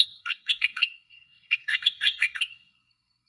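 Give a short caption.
Bulbul calling: two quick bursts of sharp chirps, each note falling in pitch.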